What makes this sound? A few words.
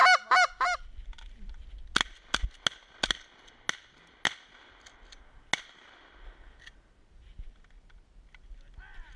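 goose call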